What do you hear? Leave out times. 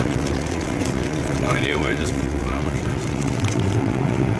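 Car engine running with its note rising and falling, heard as a heavy low rumble from inside a car's cabin.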